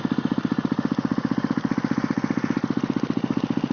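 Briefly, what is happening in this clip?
KTM 350 SX-F four-stroke single-cylinder motocross engine firing up on its first start and settling into a steady idle.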